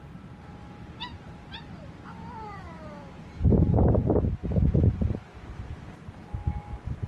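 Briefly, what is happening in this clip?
Basset Hound puppy howling in high, falling notes.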